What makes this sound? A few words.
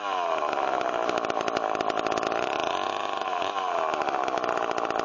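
chainsaw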